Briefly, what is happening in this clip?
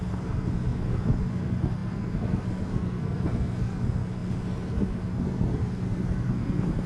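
Ferry's engine running at a steady cruising pitch, a low hum under the rush of water and air on deck.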